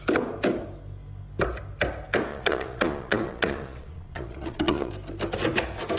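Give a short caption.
Frost being scraped off the inside of a freezer with a hand-held scraper: runs of quick crunching, rasping strokes through soft built-up ice, with short pauses between runs.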